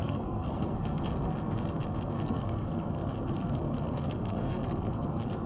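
Steady cabin noise of a Boeing 777 in cruise flight, heard from a window seat beside the wing: jet engine and airflow rushing together, low-pitched and unchanging.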